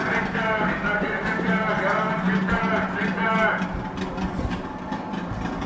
:jaramanah: :street vendor II: - three